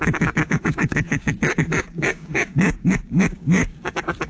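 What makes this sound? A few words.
duck call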